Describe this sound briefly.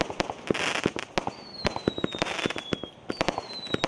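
Multi-shot fireworks cake firing in quick succession: sharp launch thumps and crackling bursts.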